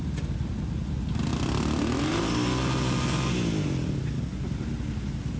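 Can-Am Maverick X3 side-by-side's engine revving up and back down over about two and a half seconds, its tyres spinning and flinging mud as it tries to climb out of a creek, over a steady engine drone.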